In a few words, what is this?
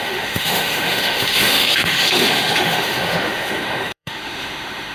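frying bread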